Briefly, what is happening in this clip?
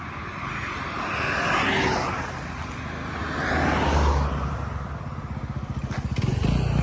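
Road traffic: cars passing one after another on the street alongside, each swelling up and fading away, over a steady low rumble.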